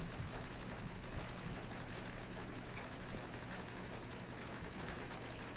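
A cricket trilling steadily: one high chirping tone made of rapid, even pulses, many to the second.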